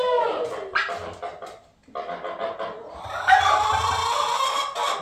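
A dog whining in drawn-out, wavering calls, with a rustling burst of wing flapping from a large white fowl starting about three and a half seconds in.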